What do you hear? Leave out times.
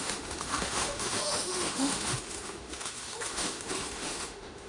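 Close-miked eating sounds: chewing fried chicken, with soft crackling and smacking throughout.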